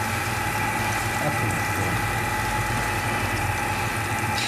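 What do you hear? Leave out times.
Fish-processing machinery running steadily.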